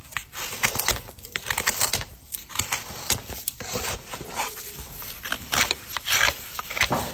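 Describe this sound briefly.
A hoof knife cutting and paring overgrown hoof horn: repeated short scraping and tearing strokes, irregular and close together, with a few louder sharp snaps.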